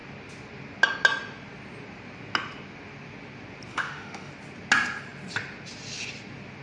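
About six sharp knocks on a stainless steel food-processor bowl, each with a short metallic ring: a plastic measuring cup being knocked against the bowl to empty out flour. The knocks come irregularly, the loudest about a second in and about five seconds in.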